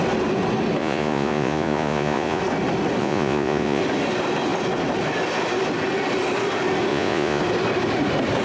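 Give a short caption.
Covered hopper cars of a freight train rolling past at close range, a steady loud rumble from the wheels on the rails.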